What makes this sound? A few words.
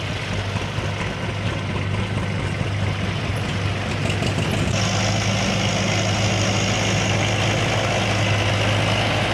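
tractor engine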